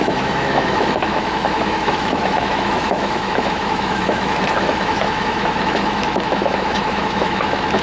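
Pickup truck engine running steadily at low speed, with a steady hum and scattered light clicks.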